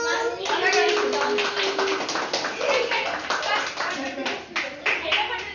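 A group of children and adults clapping, with many quick, uneven claps starting about half a second in, over children's excited voices.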